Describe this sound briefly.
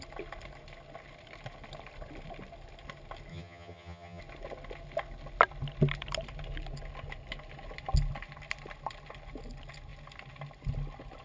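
Muffled underwater sound from a submerged camera.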